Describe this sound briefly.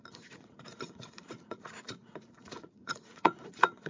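Dough being kneaded by hand in a stainless steel mixing bowl: irregular light knocks and clinks of the hand pressing the dough against the metal bowl, over a faint steady hum.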